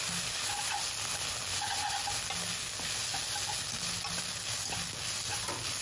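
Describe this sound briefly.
Seaweed stems stir-fried in a wok.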